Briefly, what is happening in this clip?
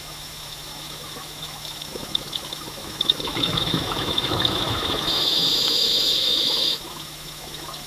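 Scuba diver breathing through a regulator, heard underwater.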